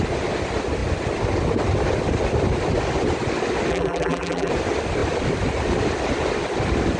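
Wind buffeting the microphone over a steady wash of ocean surf, as an uneven low rumble.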